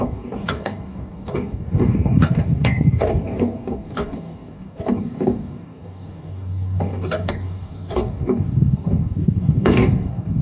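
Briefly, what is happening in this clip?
Irregular light clicks, taps and rattles from a wire birdcage, with a few short high peeps.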